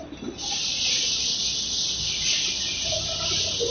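Chalkboard duster rubbing chalk off a blackboard: a steady, even hiss that starts about half a second in.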